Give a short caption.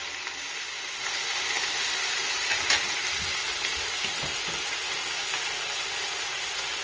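Thick-cut pork slices for ginger pork (shogayaki) sizzling in a frying pan, a steady frying sizzle with a few light knocks now and then.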